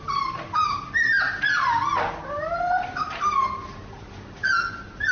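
A dog whining and yelping over and over in a quick run of short, high-pitched cries, many of them falling in pitch.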